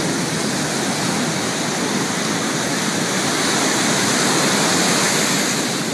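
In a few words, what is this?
ocean waves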